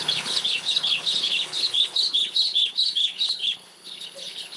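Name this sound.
bulbul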